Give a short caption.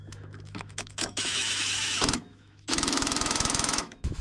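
Tools and parts being worked on a go-kart.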